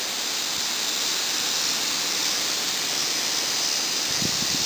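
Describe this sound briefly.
Steady, even rushing of river water.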